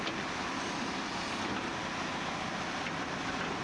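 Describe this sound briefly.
A very large demolition excavator working, its Cat 395 diesel engine and hydraulics running steadily.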